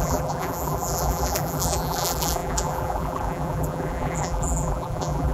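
Outdoor background: a steady low rumble with faint scattered ticks and a short high chirp about four seconds in.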